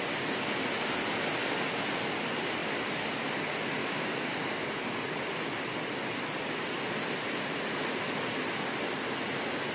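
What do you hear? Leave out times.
Heavy rain pouring down in a steady, dense hiss that does not let up.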